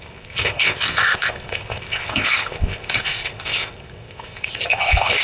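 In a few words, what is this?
water splashing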